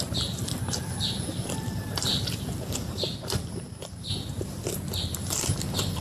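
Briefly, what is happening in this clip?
A person chewing and biting chicken meat and fried rice eaten by hand, miked up close. The sound is irregular mouth clicks and smacks.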